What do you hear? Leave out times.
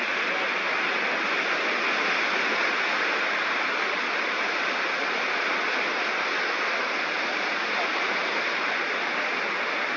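Ocean surf washing up a sandy beach.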